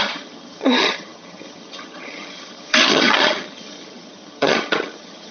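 A toddler's broom knocking and clattering on a tile floor and against wooden cabinets: a few sharp knocks about a second in, a louder clatter about three seconds in, and two more quick knocks near the end.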